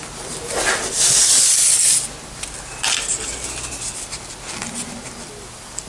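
Vacuum-cleaner-bag material rustling as a homemade mask is handled, a crinkly rustle lasting about a second and a half, followed by a single light click.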